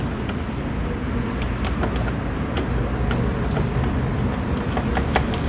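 Irregular light clicks and taps of a screwdriver working on a Suzuki DF2.5 outboard's carburetor linkage, with birds chirping in the background over a low steady rumble. The engine is not running.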